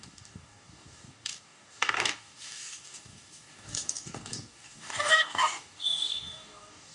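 Metallic clatter and knocks from handling a circuit board and its aluminium heat sink as the two are taken apart. Louder than these, a short pitched call sounds about five seconds in.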